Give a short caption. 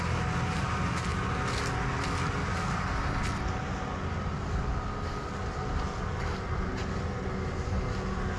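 John Deere S670 combine running steadily as it moves across the field toward the standing corn.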